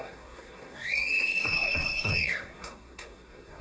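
A loud, high whistle, the kind a listener gives between songs at a rock show: it starts about a second in, slides up, holds one steady pitch for about a second, then drops off.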